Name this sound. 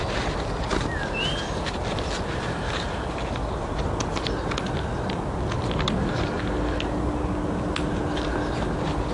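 plastic buckle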